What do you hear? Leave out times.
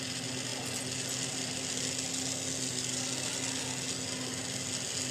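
Lampworking bench torch flame hissing steadily, with a constant low hum underneath.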